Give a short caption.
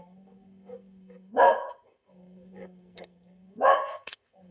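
Dogs barking and growling.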